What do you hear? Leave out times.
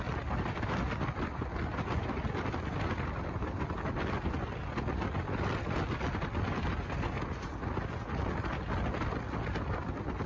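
Indian Railways passenger train running at speed, heard from an open carriage window: a steady rumble with rapid clatter of the wheels on the rails, under heavy wind buffeting on the microphone.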